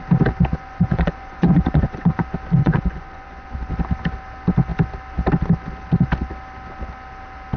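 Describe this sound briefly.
Irregular soft thumps and taps close to the microphone, coming in uneven clusters, over a steady faint electrical tone.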